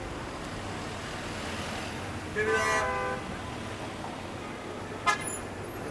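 Street traffic noise with a car horn honking once, just under a second long, about two and a half seconds in. A brief sharp sound follows near the end.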